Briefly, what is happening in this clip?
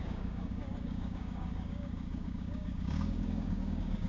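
Engine of a lifted 4x4 off-road truck running at low speed as it crawls up a deep rutted dirt trail.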